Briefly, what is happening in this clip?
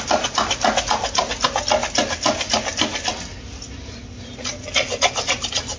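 Corn kernels and dressing being shaken in a lidded glass jar.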